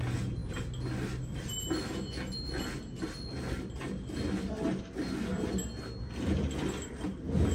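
Hand milking: rhythmic squirts of milk striking a steel bucket, about two a second.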